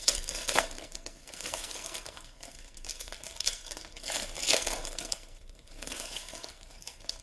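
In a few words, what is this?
foil wrapper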